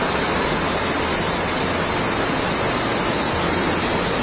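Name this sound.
waterfall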